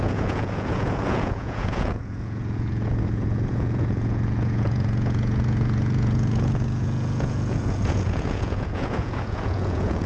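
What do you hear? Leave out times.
Motorcycles cruising at highway speed: engine running steadily under heavy wind noise on the microphone.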